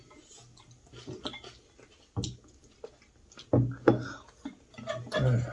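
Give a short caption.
Chopsticks and cutlery clicking and clinking against ceramic bowls and plates during a meal, in many irregular short knocks.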